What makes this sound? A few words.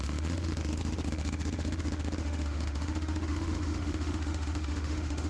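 V8 engine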